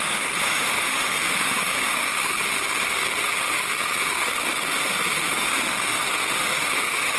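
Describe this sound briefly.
Turbine helicopter landing close overhead.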